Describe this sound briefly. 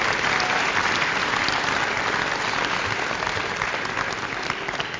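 Audience applauding.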